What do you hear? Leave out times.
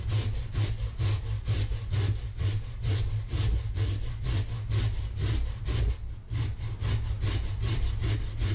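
Peeled potato being grated on a stainless steel hand grater into a metal bowl.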